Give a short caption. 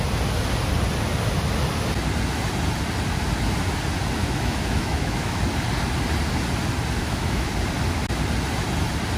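Huka Falls on the Waikato River: a steady, unbroken rush of high-volume whitewater pouring through the narrow rock chute and over the falls.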